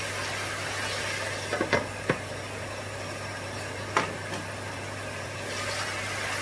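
Glass pan lid clinking against a frying pan: a few sharp clinks about two seconds in and one more a little after four seconds, over a steady hiss and low hum.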